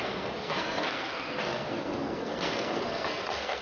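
Skateboard wheels rolling over concrete with a steady rumble, clacking over cracks and joints several times.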